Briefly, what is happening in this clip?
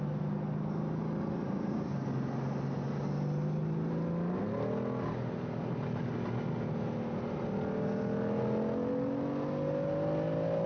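BMW F80 M3's twin-turbo S55 straight-six, fitted with resonated downpipes, a single midpipe and stock mufflers, pulling the car along a road and heard from inside the cabin.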